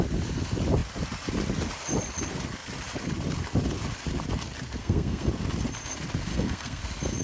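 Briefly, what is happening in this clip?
Mountain bike running downhill over a leaf-covered dirt trail.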